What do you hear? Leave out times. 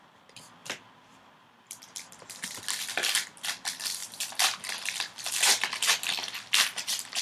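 A few light taps.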